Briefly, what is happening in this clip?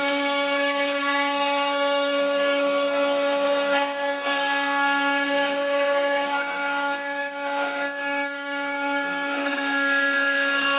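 CNC router spindle running with a small end mill cutting a bracket out of aluminium plate: a steady whine from the spindle over the hiss of the cut, holding the same level throughout.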